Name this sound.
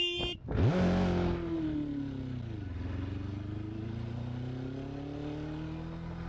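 motorcycle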